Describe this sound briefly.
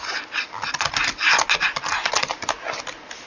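Computer keyboard typing.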